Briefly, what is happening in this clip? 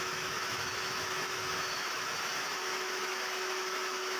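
Homemade table saw, a circular saw mounted under a wooden table, running steadily with a high motor whine.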